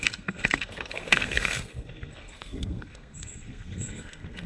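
Mountain bike ridden along a rough dirt singletrack. For the first two seconds tall grass and stems swish and brush against the handlebars and rider. After that comes the quieter rumble of the tyres and small rattles of the bike over the ground.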